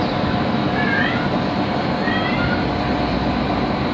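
A cat meowing faintly twice, about one second and two seconds in, over a steady background rush. Pairs of short high-pitched chirps come about two and three seconds in.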